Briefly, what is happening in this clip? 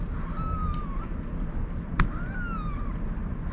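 Newborn kittens mewing.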